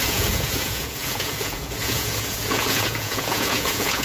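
Thin plastic carrier bags rustling and crinkling as they are handled, with sharper crackles near the end.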